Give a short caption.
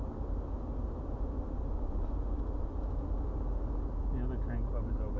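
Car cabin road and engine noise while driving at moderate speed.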